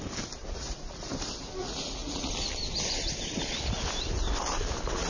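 Footsteps swishing through tall meadow grass, the rustling growing louder over the last couple of seconds as the walker comes closer, with a few faint bird chirps about two and a half seconds in.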